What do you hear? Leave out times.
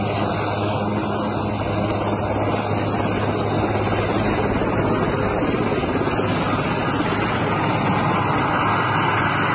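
A large military transport helicopter running close by, its turbine whine and rotor beat steady.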